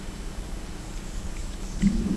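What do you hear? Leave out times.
Small songbirds calling: scattered high chirps and a few short rapid trills, over a steady low hum.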